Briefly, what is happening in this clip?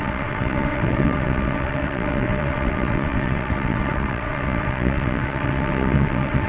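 Steady drone of a ship's machinery running, with several steady hum tones over a low rumble.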